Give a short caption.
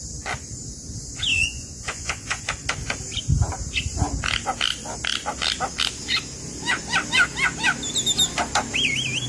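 Male Javan myna singing: a long, varied run of rapid clicks, harsh chatter and short whistled notes, with a steady high hiss behind it.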